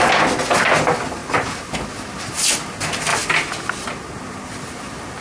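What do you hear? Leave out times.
Paper and a stencil being handled: a stencil lifted off a freshly painted sheet and sheets of decorative paper rustling and crinkling.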